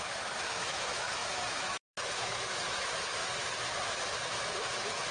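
Waterfall pouring into a pool: a steady rush of water. It cuts out to silence for a moment about one and a half seconds in.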